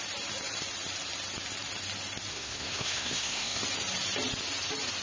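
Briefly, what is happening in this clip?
Shallots, tomato pieces and whole spices frying in hot oil in a kadai: a steady sizzle, with a few light knocks of the wooden spatula stirring them.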